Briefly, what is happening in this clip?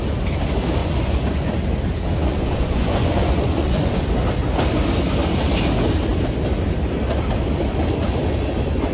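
Norfolk Southern freight train passing.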